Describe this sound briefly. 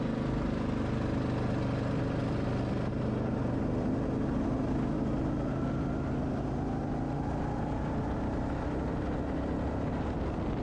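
Go-kart engine running loud and steady from the driver's seat, its pitch rising and falling as the kart accelerates and eases through the corners.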